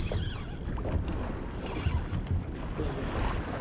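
Steady wind and sea-water noise on an open boat.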